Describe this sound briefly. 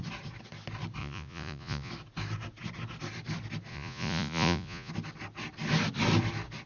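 Pencil drawing on paper: faint, continuous scratching of graphite across the paper in uneven strokes.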